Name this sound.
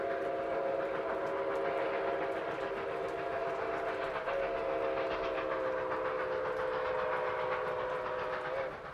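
steam whistle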